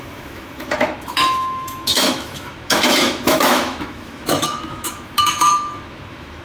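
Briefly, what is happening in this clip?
Steel kitchen utensils clinking and clattering in scattered taps and knocks, with a couple of short metallic rings, as rotis are turned on a tawa with tongs and handled on a wooden board.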